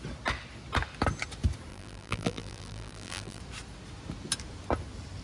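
A series of sharp, uneven knocks and clacks, about ten in all, with a pause in the middle.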